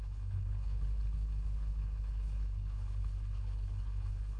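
A 1976 Corvette's V8 engine idling steadily at a low, even pitch, swelling in over the first second.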